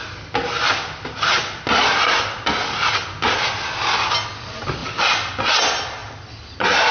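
Wide drywall knife scraping over nearly set, wetted setting-type joint compound as the patch is flattened, in repeated strokes about two a second.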